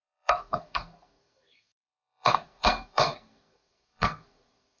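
A series of seven short, hard knocks: a terracotta strainer holding cloth-wrapped hung curd knocked against a plastic bowl as the curd is tipped out, three quick knocks, then three more, then a single one.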